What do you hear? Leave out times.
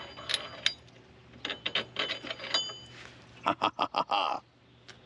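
Metal tools clicking and clinking against a car's rear wheel hub, some strikes leaving a short metallic ring.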